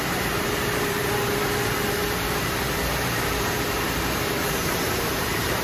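2003 ANCA PGX CNC tool grinder running under power, with coolant spraying inside its grinding enclosure: a steady hum over an even rush of machine noise.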